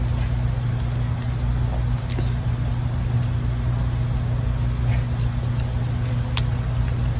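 A steady low hum runs throughout, with faint scattered clicks and crackles of a grilled shrimp's shell being peeled by hand and of chewing.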